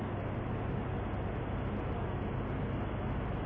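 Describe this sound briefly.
Ship's engine running steadily with a low hum, under a constant rushing noise.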